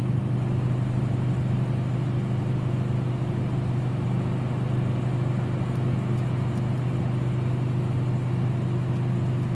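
A steady low mechanical hum that holds unchanged throughout, from a running motor.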